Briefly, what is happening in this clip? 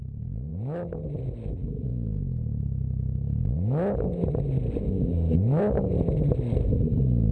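Porsche Cayman flat-six heard at the tailpipes through a GMG World Challenge Sport cat-back muffler, running at a steady speed.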